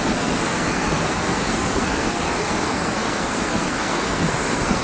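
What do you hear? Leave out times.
Sea surf breaking on a beach, a steady wash of waves.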